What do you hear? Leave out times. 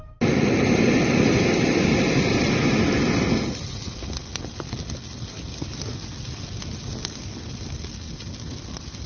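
Fire of dry grass and twigs burning, crackling with many sharp pops over a steady hiss.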